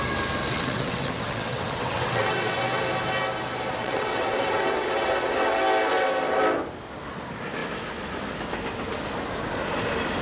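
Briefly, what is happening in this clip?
A diesel freight locomotive's multi-chime air horn sounds four blasts as the train approaches, the crossing signal.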